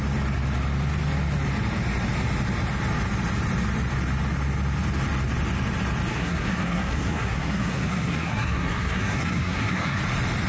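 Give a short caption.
Steady road and engine noise heard inside a moving car's cabin: a continuous low drone with tyre hiss over it.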